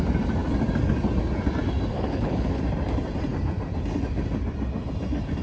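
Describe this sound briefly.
Freight train rolling past at close range: steady rumble and clatter of railcar wheels over the rails.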